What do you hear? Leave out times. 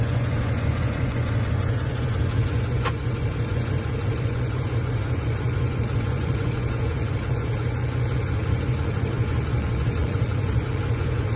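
Car engine idling steadily, heard up close in the engine bay.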